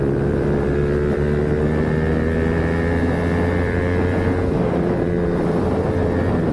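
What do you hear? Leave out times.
Yamaha MT-15's 155 cc single-cylinder engine running through an aftermarket Akrapovič exhaust.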